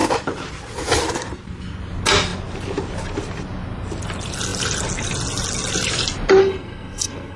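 Water running and splashing, with two sharp knocks, one about two seconds in and one near six and a half seconds.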